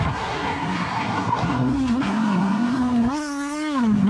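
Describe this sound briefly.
Porsche 997 GT3 rally car's flat-six engine at full throttle.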